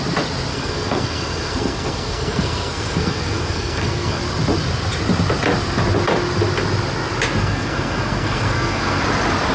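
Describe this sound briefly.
Scattered knocks and footfalls on a wooden terrace deck, over a steady high insect buzz.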